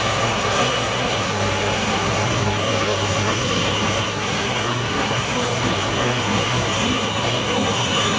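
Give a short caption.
Coaches of the Seven Stars in Kyushu cruise train rolling past at low speed as the train pulls out of the station: a steady running noise of wheels on rail, with a low hum and a faint thin whine over it.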